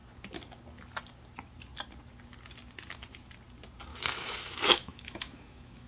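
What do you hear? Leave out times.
Boiled crawfish being peeled by hand and eaten: scattered sharp cracks and clicks of the shells breaking, with chewing in between.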